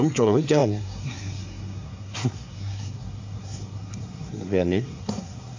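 A steady low motor hum runs underneath throughout. Short bursts of voice come in the first second and again about five seconds in, with a single sharp click midway.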